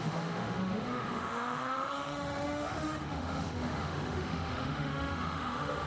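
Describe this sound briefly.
BMW 3 Series drift car running at high revs with its tyres squealing as it slides.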